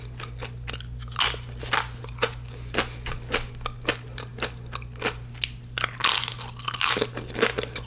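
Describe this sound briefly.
Close-miked eating: crisp tortilla chips and a fried birria taco shell crunched between the teeth and chewed. Sharp crunches are scattered through.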